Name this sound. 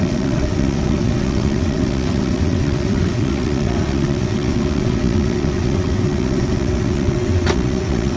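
airliner cabin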